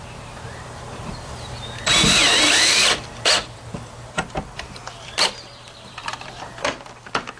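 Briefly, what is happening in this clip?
Bostitch cordless drill/driver run in four short bursts with a rising whine, the last the longest, with small clicks between. It is driving screws to fasten a freshwater fill hatch to the bus's steel side.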